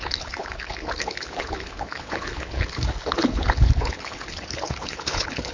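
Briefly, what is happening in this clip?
Rainwater leaking through a tarp roof, trickling and dripping in many small, irregular drips onto a concrete floor and block wall.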